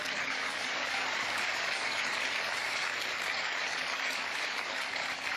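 A large audience applauding, a dense, steady clapping that holds at one level throughout.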